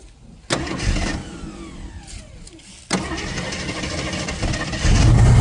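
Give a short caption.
1967 AMC Rogue's 290 V8 being cranked over by its starter.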